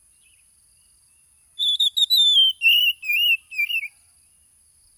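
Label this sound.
magpie-robin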